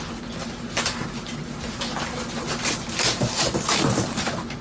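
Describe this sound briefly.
Chihuahuas' paws and claws pattering and scuffing on a plastic tray and a tarp-covered floor: irregular light taps throughout.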